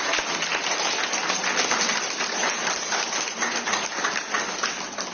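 Small audience clapping, a steady patter of applause that thins out near the end.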